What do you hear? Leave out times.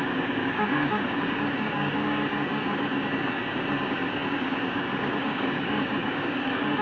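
Prusa i3 3D printer running a print.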